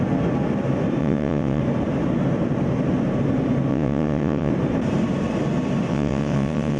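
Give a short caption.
Steady drone of a C-17 Globemaster's four turbofan engines and airflow, heard from inside its cargo hold, with a faint steady whine over it.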